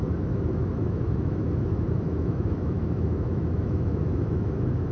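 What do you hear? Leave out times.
Cabin noise of a jet airliner in flight: a steady low rumble heard from inside the passenger cabin.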